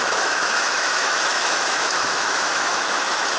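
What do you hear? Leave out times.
Steady rush of river water flowing past a raft, heard close to the waterline.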